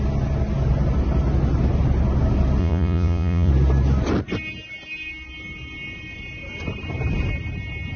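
Helicopter rotor and engine noise heard from inside the cabin, a pulsing low drone, cut off by a sharp crash impact about four seconds in as the helicopter hits the ground. After the impact the rotor sound is gone and a steady high-pitched tone carries on.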